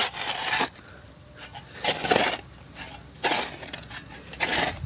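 Small metal carburettor parts clinking and scraping against each other and a plastic bowl of cleaning thinner as they are handled, in about four short bursts.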